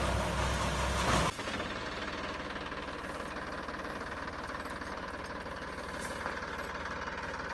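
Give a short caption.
Wheat thresher running at work, driven by a Massey Ferguson tractor's diesel engine: a steady, dense mechanical din of the threshing drum and fan with a low engine rumble.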